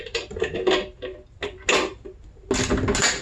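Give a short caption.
Metal clicks and clinks of a hand tool working on a snowmobile muffler and its mounting hardware.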